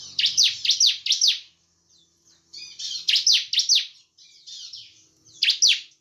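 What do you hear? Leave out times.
Bar-winged prinia (ciblek) singing in full voice.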